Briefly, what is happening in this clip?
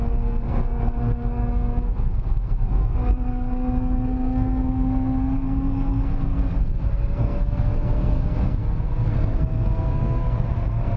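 Chevrolet Corvette's V8 heard from inside the cabin while driven hard on track: the revs climb steadily several times under throttle and drop away between climbs on shifts and lifts, over steady loud wind and road noise, with a few short clicks.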